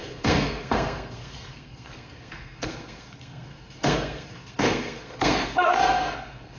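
Boxing gloves striking focus mitts in quick combinations: about nine sharp smacks that echo around the gym, the loudest pair around five and a half seconds in.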